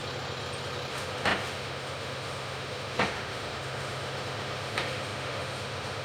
Soundscapes > Other
Hand-fed wood chipper start-up and chipping
Crew from Malamute Tree Services starts up a Bandit Intimidator 12XP hand-fed towable wood chipper and begins to feed it branches from a May tree at a residence in the Riverdale neighbourhood of Whitehorse, Yukon. The sound of a nail gun a block away is audible during the start-up. Chipper sound fades out at end. Recorded on handheld Zoom H2n in stereo on August 26, 2025.